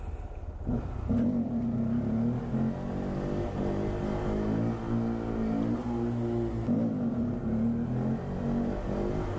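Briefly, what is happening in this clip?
Honda Grom's small single-cylinder engine under way, its note rising and falling several times as the throttle is opened and eased off.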